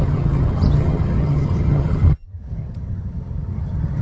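Outdoor street ambience with a steady low rumble. It cuts out abruptly a little over two seconds in, then fades back up.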